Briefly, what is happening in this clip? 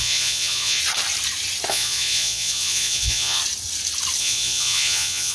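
Scattered light taps and clicks from banana leaves and a small bowl being handled and set down on the ground, with a few dull thumps, over a faint steady hiss.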